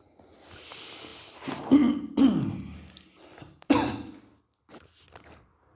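A man coughing and clearing his throat: two coughs about one and a half seconds in and a third a little over a second later.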